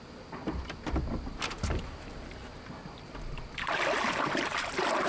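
A hooked channel catfish being fought from a boat: a few low thumps and knocks of rod handling in the first two seconds, then from about four seconds in a louder, irregular splashing and sloshing of water.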